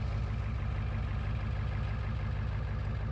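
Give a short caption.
Ford 7.3 PowerStroke V8 turbo-diesel fitted with DIY 205/80 hybrid injectors cold-starting at −13 °C after an hour on the block heater.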